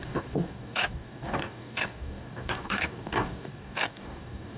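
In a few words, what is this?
clock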